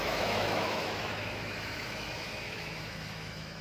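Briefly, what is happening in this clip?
Two road vehicles, one a white minibus, passing in turn on wet asphalt, their tyres hissing on the wet surface.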